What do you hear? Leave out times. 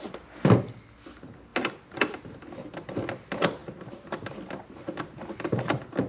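Repeated small clicks and knocks of a Phillips screwdriver and hands working screws on a plastic headlight housing.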